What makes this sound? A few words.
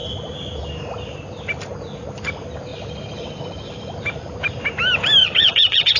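babbler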